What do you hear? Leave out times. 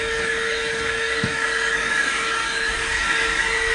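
Handheld car vacuum cleaner running, a steady high-pitched motor whine with a rush of air as its nozzle is worked over a car's dashboard and air vents.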